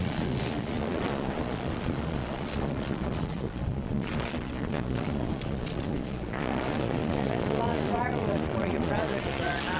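Strong wind buffeting the microphone, over surf washing onto a pebble beach. In the second half a voice is heard through the wind.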